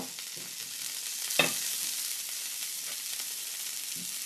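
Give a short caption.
Venison strip steak searing in hot oil in a cast iron skillet: a steady sizzle with a few sharp pops.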